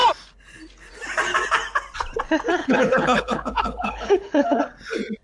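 A shouted voice cuts off right at the start. After a short lull, people laugh in short choppy bursts of giggling and chuckling from about one and a half seconds in.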